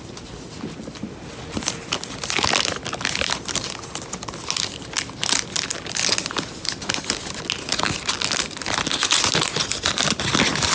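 Wrapper of a Megacracks trading-card pack being torn open and crinkled, in irregular crackling rustles that start about two seconds in.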